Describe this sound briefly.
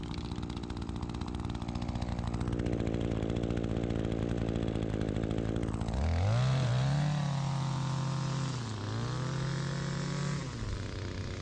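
Gas engine of lawn-care equipment running loudly and steadily, its pitch rising and dipping several times as the revs change.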